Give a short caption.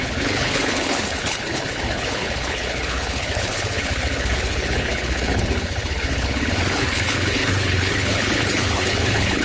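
Off-road dirt bike engine running while riding a rough trail, the throttle rising and falling.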